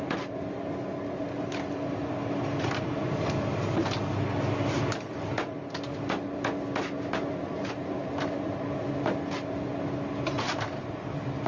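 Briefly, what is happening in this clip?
Machete chopping roast pork on a cutting board.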